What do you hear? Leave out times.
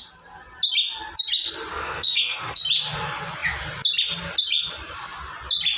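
Caged prenjak tamu (tailorbird) calling.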